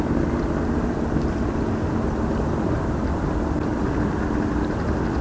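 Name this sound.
engine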